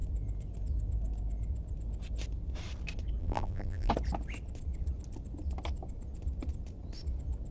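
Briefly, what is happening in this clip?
Ducklings peeping softly in short, scattered chirps, with occasional clicks and rustles.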